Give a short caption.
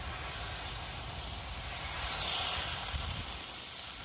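A wok of chili soup simmering.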